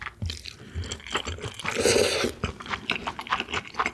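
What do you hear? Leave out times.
A person chewing and crunching food close to the microphone.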